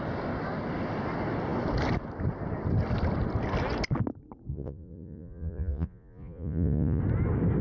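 Sea water and wind rushing against a microphone held at the water's surface among small waves. About four seconds in the sound suddenly goes muffled, with a few sharp clicks, as a wave washes over the camera; after about two seconds the rushing comes back louder and deeper.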